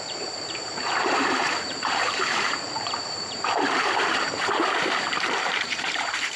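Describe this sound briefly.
Water running steadily, with bouts of splashing.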